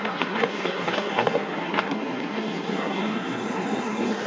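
Fireworks crackling in a dense, rattling wash, with a few sharp cracks in the first half.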